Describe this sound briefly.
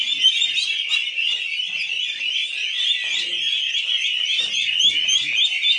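Many ducklings peeping at once, a dense high-pitched chorus of rapid overlapping chirps.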